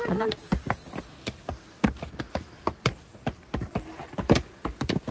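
Footsteps: an irregular run of sharp steps, about two or three a second.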